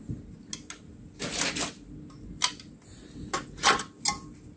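A RAID controller card being worked out of its PCIe slot in a server riser cage: a string of short clicks, knocks and scrapes of circuit board against metal, loudest about one and a half seconds in and again near four seconds.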